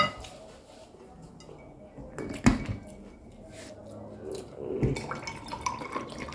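A metal fork clinks against a glass plate with a short ringing note right at the start. A sharp tap comes near the middle and a softer knock about five seconds in, with quiet chewing between.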